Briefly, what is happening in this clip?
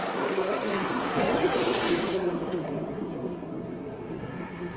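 Twin-turbo 572 cubic-inch big-block V8 of a 1969 Camaro running loud, with repeated hard pulls where the engine note climbs in pitch.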